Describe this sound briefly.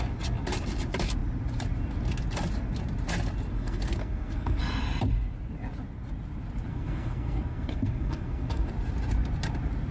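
Rummaging through small objects in a car's centre console and door pocket: scattered clicks, knocks and metallic jingling.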